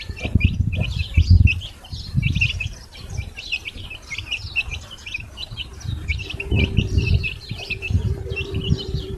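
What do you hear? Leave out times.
A brood of Aseel chicks peeping constantly while they feed.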